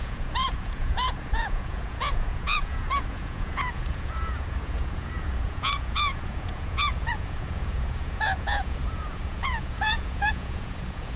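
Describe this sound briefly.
Australian magpie giving many short, scratchy calls, one after another at irregular intervals.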